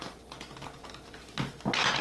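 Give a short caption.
Tarot cards handled on a table.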